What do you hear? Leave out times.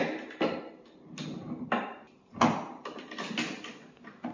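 Metal handlebar tubes and plastic clamp fittings of an electric lawn mower knocking and clicking as the handlebar is fitted together.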